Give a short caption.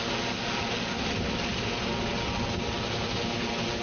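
Sikorsky S-76 helicopter running on the ground with its main and tail rotors turning: the steady whine of its twin turboshaft engines over the rush of the rotors, with a thin high tone above.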